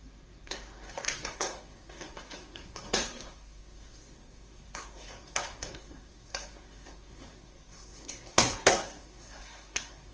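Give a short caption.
Handling a metal SteelBook disc case: scattered light clicks and taps as discs are pressed onto the case's plastic hubs and the case is shut.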